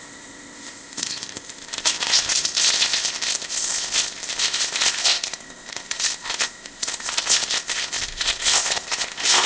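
A trading card pack's wrapper being torn open and crinkled by hand: a dense run of crackling that starts about a second in and is loudest near the end. A faint steady high-pitched whine from a PC fan runs underneath.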